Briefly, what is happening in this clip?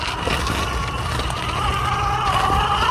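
Electric drive motor of a 1.9-scale RC rock crawler whining, its pitch rising and falling with the throttle as it climbs rock, with scattered clicks and scrabbles of tyres and chassis on stone.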